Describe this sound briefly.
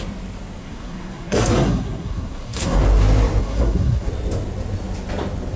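KONE hydraulic elevator's sliding doors moving.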